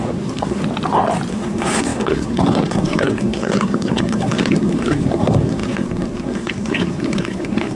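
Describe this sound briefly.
Doberman chewing a raw pig ear, close up: irregular crunches and bites, some sharp and loud, at an uneven pace throughout.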